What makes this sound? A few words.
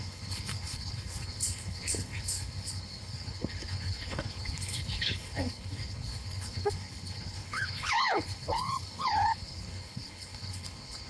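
puppy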